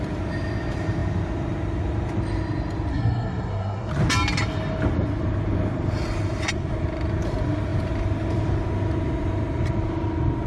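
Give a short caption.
Steady hum of a CNC hydraulic press brake running, broken by a few short, sharp metallic clanks of steel sheet being handled.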